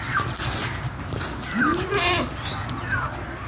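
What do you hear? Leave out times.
Rose-ringed parakeet talking: a string of short, rising-and-falling mimicked sounds with hissy high-pitched parts.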